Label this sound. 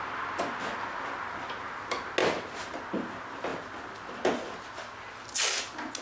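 masking tape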